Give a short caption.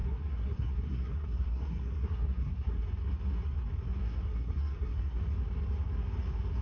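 Live harsh noise from a tabletop rig of effects pedals and a mixer: a loud, unbroken wall of distorted noise, heaviest in a deep low rumble, holding steady without pauses.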